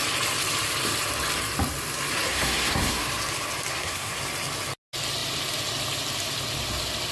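Raw chicken pieces sizzling in hot oil in a pot, stirred with a silicone spatula that knocks against the pot a few times near the middle. After a short break in the sound, a steady hiss continues.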